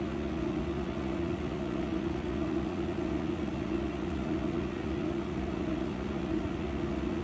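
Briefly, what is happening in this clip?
100-watt laser cutter running as it cuts a sheet of MDF: a steady, even machine hum that holds unchanged throughout.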